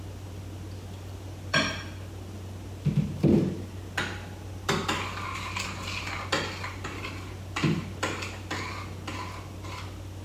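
Spoon clicking and scraping against a bowl while stirring white glue and borax activator into slime: a few separate knocks in the first seconds, then quicker clicks and scrapes about two a second.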